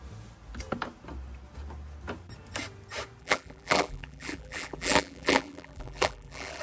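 Hard plastic motorcycle parts and hardware being handled and fitted together by hand: irregular short scraping and knocking strokes, coming about twice a second from about two and a half seconds in.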